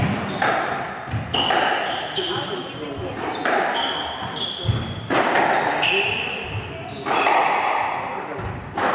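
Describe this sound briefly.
A squash rally: the ball smacks off rackets and the front wall in quick irregular hits, with shoes squeaking on the wooden court floor, echoing in the court.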